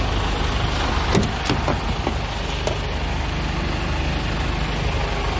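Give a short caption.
Scania G450 truck's 13-litre straight-six diesel idling steadily.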